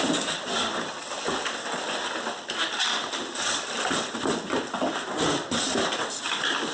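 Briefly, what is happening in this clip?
Cardboard being handled and rummaged through in a shipping box full of foam packing peanuts: irregular rustling, scraping and crinkling with sharp knocks of cardboard flaps.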